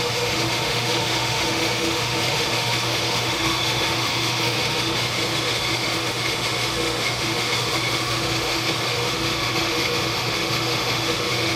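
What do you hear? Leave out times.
Dayton horizontal band saw running steadily with its blade cutting through an aluminum T-slot extrusion: an even machine hum with a few held tones and a high hiss.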